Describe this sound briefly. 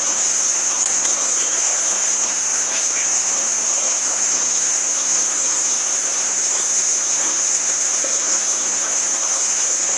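Insects keeping up a steady, unbroken high-pitched drone, over a faint even background hiss of the surroundings.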